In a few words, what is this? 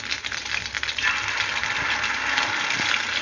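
frying oil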